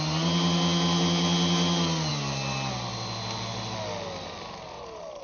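Brushless electric motors (1800Kv) and propellers of a radio-controlled Canadair CL-415 model running with a steady buzz and a high whine, picking up slightly about half a second in, then winding down in pitch and level over the last three seconds until they nearly stop.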